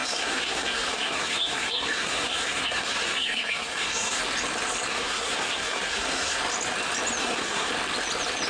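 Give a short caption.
Orange-headed thrush singing in scattered bursts of short, high chirping notes over the steady hiss of rain.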